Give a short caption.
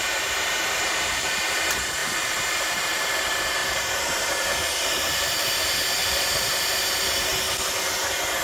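Sharp LMV-50 vertical milling machine running with its spindle at speed: a steady motor and spindle hum made of several constant tones.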